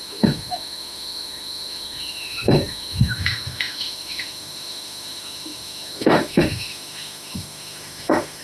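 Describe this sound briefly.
Birds chirping over a steady insect drone, with sharp clicks and knocks scattered through.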